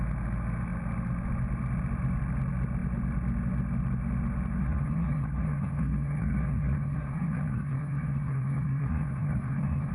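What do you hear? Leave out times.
Motorcycle engine running steadily while riding, heard close up from a camera mounted on the bike.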